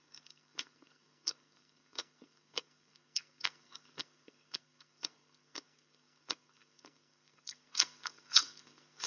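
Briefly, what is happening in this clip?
Close-miked chewing and crunching of papaya salad and raw vegetables, a steady run of wet, crisp mouth clicks.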